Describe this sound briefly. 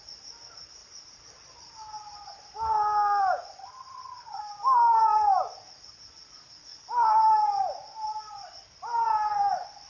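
Hunting dogs baying in the distance: about ten short yelping calls that fall in pitch, coming in irregular clusters.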